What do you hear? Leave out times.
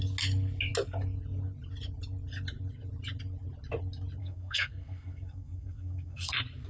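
Hands handling an earphone box's foam insert and lifting the earbuds out of their cutouts.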